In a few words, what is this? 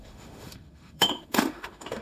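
dishes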